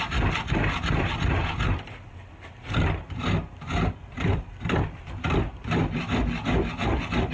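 A hand rasp scraping back and forth across a hickory axe handle in quick, even strokes, about four a second, to take down a high spot on the rounded palm swell. The strokes pause for about a second roughly one and a half seconds in, then resume.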